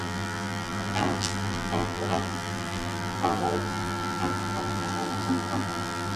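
Wooden spatula scraping and knocking now and then in a nonstick frying pan as chopped garlic fries in butter, over a steady background hum with a faint high whine.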